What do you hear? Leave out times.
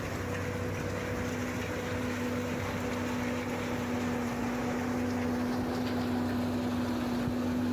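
TAGRM M4800 windrow compost turner running steadily as it churns a windrow of landfill waste, its engine and turning rotor making an even mechanical hum with a constant low whine.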